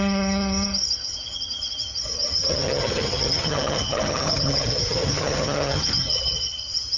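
A held cello note ends about a second in. A steady high-pitched insect trill follows and holds to the end, with bird calls over it in the middle.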